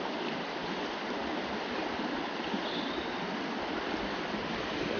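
Shallow river running steadily over a riffle: an even rushing of moving water.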